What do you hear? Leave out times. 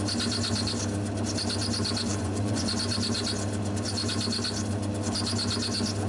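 Myford ML7 lathe running with an end mill in its ER40 collet chuck, cutting a brass block clamped on the cross-slide milling pallet.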